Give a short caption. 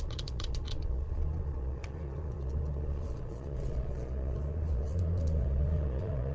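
Long fingernails tapping and clicking on a Mercedes-Benz steering wheel's centre hub.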